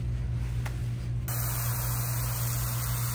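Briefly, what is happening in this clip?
Water spraying from a salon shampoo-bowl sprayer onto lathered hair.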